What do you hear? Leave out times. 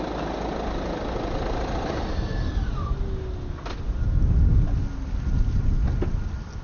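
A Citroen Grand C4 Picasso with the 1.6 BlueHDi four-cylinder diesel approaching and slowing to a stop.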